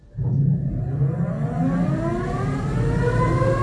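Meepo City Rider 3 electric skateboard's dual motors spinning up on a roller dyno: a whine that starts about a third of a second in and rises slowly and steadily in pitch, over a steady low rumble.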